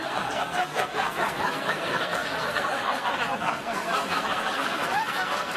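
Studio audience laughing, many voices at once.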